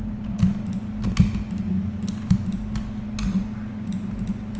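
Scattered clicks and taps of a computer mouse and keyboard, roughly one a second, over a steady low hum.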